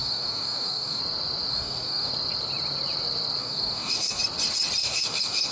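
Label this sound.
kestrel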